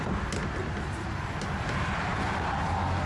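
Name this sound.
passing vehicle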